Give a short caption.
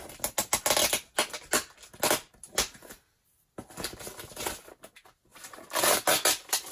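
Paper shipping label being scratched and peeled off a cardboard box by hand.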